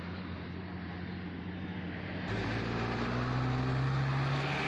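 A vehicle engine running steadily, growing louder about halfway through, with its pitch rising slightly as it revs up.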